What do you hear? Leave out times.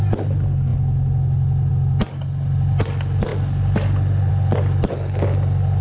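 Fireworks salute shots going off from a launcher.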